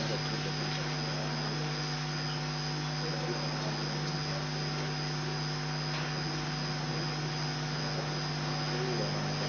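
Low steady electrical hum with a faint high-pitched whine above it, mains hum on the audio feed of a quiet hall.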